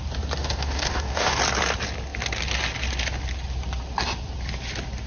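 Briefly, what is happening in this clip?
A small plastic food packet crinkling and being torn open by hand.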